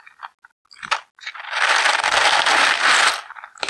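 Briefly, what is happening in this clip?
In-shell sunflower seeds crackling and clicking against each other as hands knead them into clear slime, in irregular bursts with short pauses.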